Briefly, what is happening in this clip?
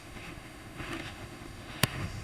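Fly line being stripped in through the rod guides in short, quick pulls, a brief hiss with each pull.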